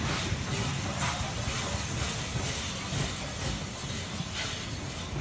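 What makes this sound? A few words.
steam train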